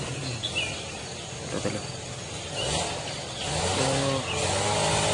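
An engine running, rising in pitch about three seconds in and then holding a steady pitch while growing louder, with a few short high chirps.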